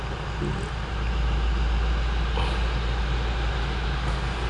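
Toyota Fortuner's four-cylinder turbodiesel engine idling steadily, heard from inside the cabin as a low rumble that rises slightly about a second in.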